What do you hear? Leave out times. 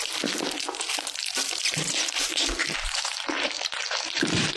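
Kittens licking and chewing a lump of raw beef liver at close range: a dense, continuous crackle of small licking and chewing clicks, with occasional low thumps.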